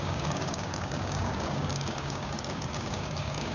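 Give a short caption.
Cool Bus monster truck's engine running at a low rumble.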